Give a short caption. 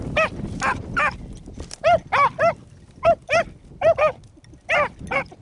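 Two young beagles baying on a rabbit's scent trail.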